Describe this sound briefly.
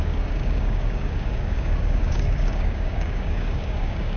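Steady low rumble of riding a Brompton folding bicycle: wind on the microphone and tyre noise, with road traffic mixed in and a few faint ticks.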